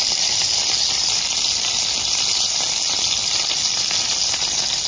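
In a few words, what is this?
frying food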